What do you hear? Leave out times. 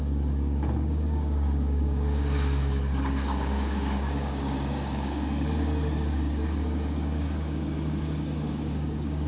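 New Holland LS150 skid steer loader's diesel engine running steadily at working speed as the machine drives and turns.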